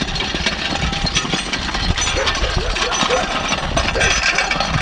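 A whiffletree dragged on its chain behind a walking horse, scraping and rattling continuously over a gravel road.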